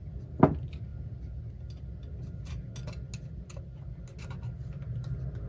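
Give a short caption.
Small screwdriver prying at a clock's bezel retaining ring.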